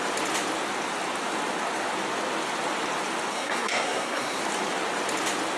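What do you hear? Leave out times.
Sugar-and-water syrup boiling vigorously in a non-stick frying pan, a steady bubbling hiss.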